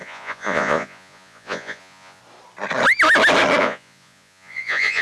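Horse neighing: a run of separate loud whinnies, the longest a little past the middle with a pitch that rises and falls, and the last ending in a fast quavering trill.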